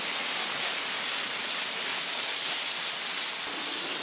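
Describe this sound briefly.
Steam car-wash machine's lance blasting high-pressure steam onto the car's bodywork.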